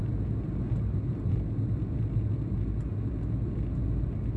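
Steady low road and engine rumble of a car driving on a highway, heard from inside the cabin.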